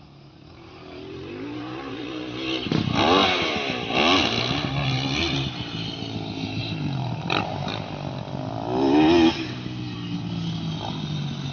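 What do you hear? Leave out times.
Motocross dirt bike engine revving up and down through the gears.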